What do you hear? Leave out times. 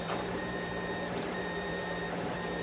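Lulzbot TAZ 5 3D printer printing.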